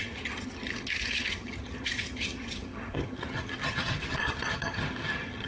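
Badia black pepper grinder twisted, giving about three short gritty grinding bursts; then a bread knife sawing through a toasted-bread sandwich, with sharp knocks and scrapes against a ceramic plate from about three seconds in.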